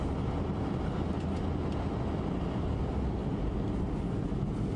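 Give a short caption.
Vehicle driving on a highway, heard from inside the cabin.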